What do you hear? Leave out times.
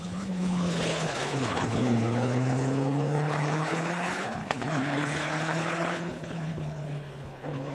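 Rally cars, among them Ford Escort RS Cosworths with their turbocharged four-cylinder engines, racing past on a tarmac stage.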